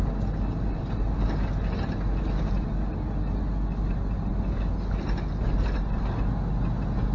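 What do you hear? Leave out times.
Semi truck on the road.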